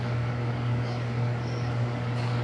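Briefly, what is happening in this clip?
A colony of cliff swallows calling with many short, quick chirps around their mud nests, over a steady low machinery hum.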